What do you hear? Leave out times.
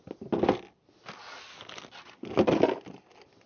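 Irregular crinkling and tearing of plastic mailer packaging as a package is opened, mixed with knocks and scrapes of a plastic drawer unit being handled.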